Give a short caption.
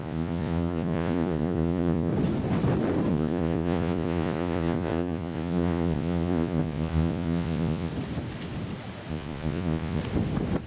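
Wind buffeting the microphone: a dense, steady low rumble.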